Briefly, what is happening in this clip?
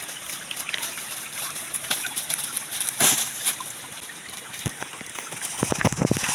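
Shallow stream trickling over rocks.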